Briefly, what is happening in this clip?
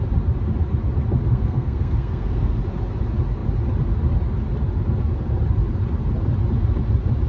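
Steady low rumble inside a car's cabin as it drives a wet freeway in the rain: engine and tyres on wet pavement, with a fainter hiss above.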